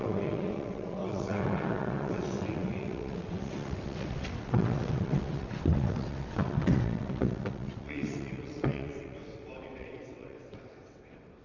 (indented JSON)
{
  "title": "Sankt Sebastian, Ackerstraße, Wedding, Berlin, Deutschland - St. Sebastian, Ackerstraße, Berlin - Croatian mass",
  "date": "2006-01-10 17:04:00",
  "description": "St. Sebastian, Ackerstraße, Berlin - Croatian mass. Priest and believers. [I used an MD recorder with binaural microphones Soundman OKM II AVPOP A3]",
  "latitude": "52.54",
  "longitude": "13.38",
  "altitude": "40",
  "timezone": "Europe/Berlin"
}